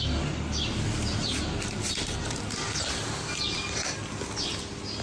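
A small bird chirps repeatedly in the background, each chirp short, high and falling in pitch. A few light clicks come in between, the sharpest about four seconds in.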